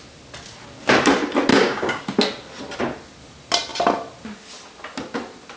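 A metal ladle clinking and scraping against a glass mixing bowl as risen yeasted waffle batter is stirred: a busy run of clinks about half a second in, then a few lighter knocks.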